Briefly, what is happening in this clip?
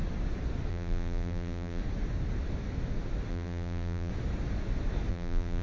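Steady low rumbling noise, uneven in loudness, with no distinct knocks or clicks.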